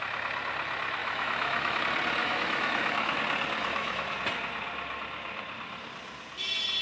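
Farmtrac 6060 diesel tractor engine running steadily as it pulls a loaded soil trolley past, growing louder to about one and a half to two and a half seconds in and then fading.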